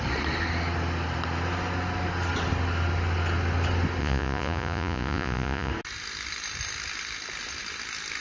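Wheel loader's diesel engine running steadily with a deep hum while it works its bucket, with a sharp metallic click about one and a half seconds in. About six seconds in it cuts off abruptly to a quieter, hissy construction-site background.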